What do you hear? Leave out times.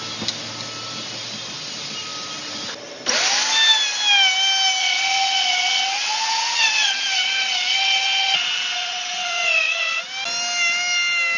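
Electric power tool working wood, its motor whine dipping and recovering in pitch as it is loaded.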